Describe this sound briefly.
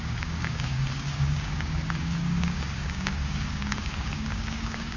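Light rain falling into a puddle: many scattered drop ticks over a steady hiss, with a low rumble underneath.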